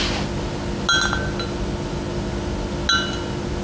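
A paintbrush clinking lightly against the rim of a pot three times, short ringing taps about a second in, near three seconds and just before the end, over a faint steady hum.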